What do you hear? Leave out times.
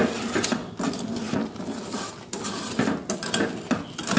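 Wire whisk scraping and clinking against a metal pan while a thick dulce de leche mixture is stirred continuously.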